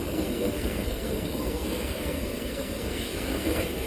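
Narrow-gauge 2-6-2T steam locomotive working its train some way off, a steady low rumble.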